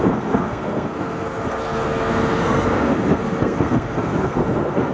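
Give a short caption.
CrossCountry Voyager diesel multiple unit passing.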